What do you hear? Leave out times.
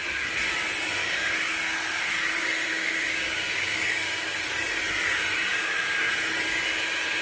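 Hoover Linx cordless stick vacuum running steadily as it is pushed over a hard floor.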